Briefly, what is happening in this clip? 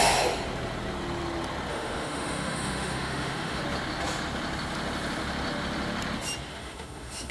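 Engines of armored SWAT trucks running as the trucks drive up.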